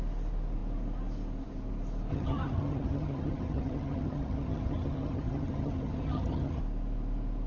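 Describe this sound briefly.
Cummins ISL9 diesel engine of a 2010 New Flyer D40LF city bus running at a steady, unchanging pitch, a low hum heard from inside the passenger cabin.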